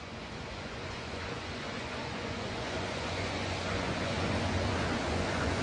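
Electric train running, a steady rushing rumble that grows steadily louder.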